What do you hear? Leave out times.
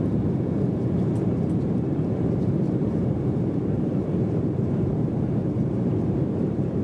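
Steady cabin noise inside an Embraer E190 in flight: the rush of air over the fuselage mixed with the drone of its underwing GE CF34-10E turbofan engines, heard from a window seat. The noise is deep and even, without bumps or knocks.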